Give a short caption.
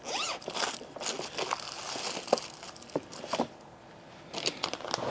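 Rummaging by hand: irregular rustling and crinkling, as of plastic bags or packaging, with scattered clicks and knocks of small items being handled.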